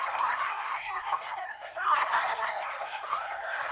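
Many high voices at once, a crowd chattering and laughing excitedly without a break.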